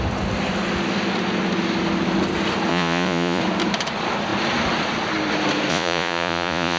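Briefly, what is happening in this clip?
Twin Volvo Penta 4.3-litre V6 petrol sterndrive engines of a Princess 266 Riviera running at high speed, a steady multi-tone engine note over the rush of the hull through the water.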